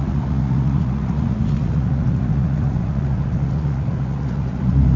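Steady low mechanical hum of a running motor or engine.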